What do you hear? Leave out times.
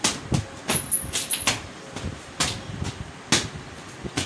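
Irregular knocks, clicks and rustling as household items and clothes are picked up and moved around by hand while tidying a room.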